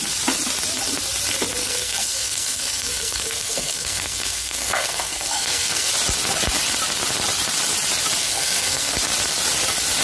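Onion, tomato and drumstick pieces sizzling in hot oil in a kadai, with a steel slotted ladle clicking and scraping against the pan as they are stirred. One knock about five seconds in is sharper than the rest.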